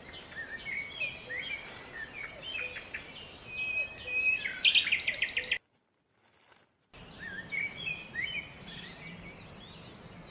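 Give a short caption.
Small birds chirping and twittering, many short calls rising and falling in pitch over a light background hiss.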